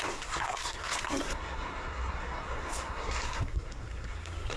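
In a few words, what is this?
fish splashing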